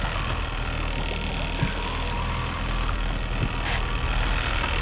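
A fishing boat's motor running steadily, with wind and water noise over it and a few faint knocks.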